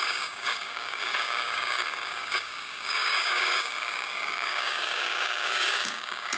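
Small 11-band shortwave radio's speaker hissing with static while being tuned across shortwave band four, with crackles and a high steady whistle that comes in twice as the tuning passes signals.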